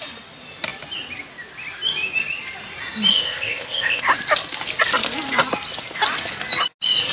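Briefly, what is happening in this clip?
Small snails' shells scraping and crunching as they are rubbed by hand against a rough stone slab, with a hen clucking and many short, high, falling chirps of birds.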